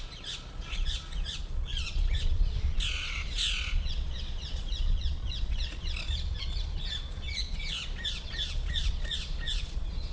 Kievitslaan, Rotterdam, Netherlands - Birds
A few birds on a sunny winter Sunday. Recorded with zoom H8